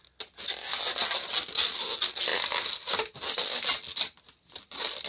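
Latex twisting balloons rubbing and squeaking against each other and the hands as they are twisted and handled, in a long stretch of about four seconds and then a shorter burst near the end.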